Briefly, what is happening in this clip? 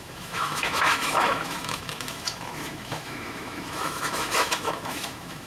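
Pages of a glossy paperback booklet being turned and flipped by hand.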